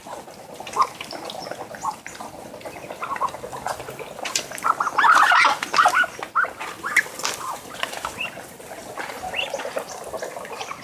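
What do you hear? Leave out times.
Muscovy ducks feeding from a pan of wet bran mash: scattered clicks and dabbling of bills in the feed, mixed with short soft calls.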